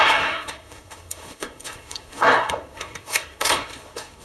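Tools, metal parts and a wooden block being handled and set down on a steel workbench: scattered clicks and light knocks, loudest about two and a half seconds in, with two more shortly after.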